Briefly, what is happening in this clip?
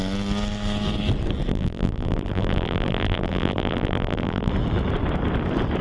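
DLE-40 twin-cylinder two-stroke petrol engine of a large radio-controlled model plane opening up for its takeoff run.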